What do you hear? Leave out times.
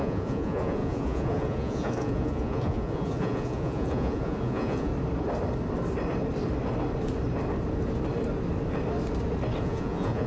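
Diesel railcar running along the line, heard from the cab end: steady engine and wheel-on-rail noise.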